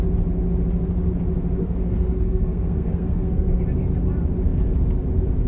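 Bus engine and road noise heard from inside the cabin while driving: a steady low hum with no sudden events.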